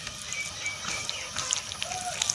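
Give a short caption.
Fingers mashing and mixing rice with vegetable dishes on a banana leaf, making soft wet squishes and many small, faint clicks.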